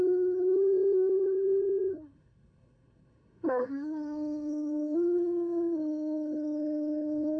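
Saint Bernard howling: one long steady howl that falls away about two seconds in, a pause of about a second and a half, then a second howl that starts with a sharp downward slide and holds a lower note, stepping up briefly in the middle.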